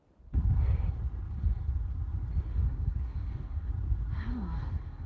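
Wind buffeting the microphone while riding a road bike, a loud fluctuating rumble that cuts in suddenly about half a second in after near silence. A brief vocal sound near the end.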